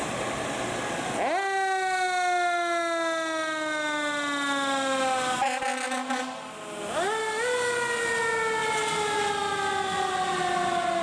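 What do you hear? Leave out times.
A fire engine's mechanical siren, a Federal Q2B, winding up. Each time it rises quickly in pitch.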